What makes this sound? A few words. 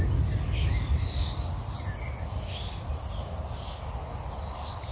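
thunder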